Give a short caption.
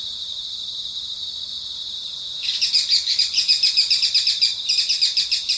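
Steady high-pitched insect drone with a bird calling over it.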